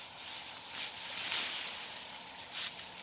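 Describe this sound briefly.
Dry, dead cucumber vines and leaves rustling and crackling as they are pulled by hand from a wire trellis, with irregular short crackles.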